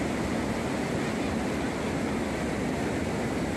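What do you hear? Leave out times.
Floodwater from an overflowing lake rushing over a weir and through sluice openings, churning into white-water rapids: a steady, loud rushing of water.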